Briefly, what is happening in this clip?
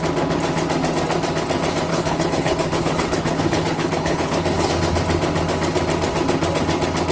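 CNY E900 portable embroidery machine stitching steadily: a fast, even needle clatter over a constant motor hum.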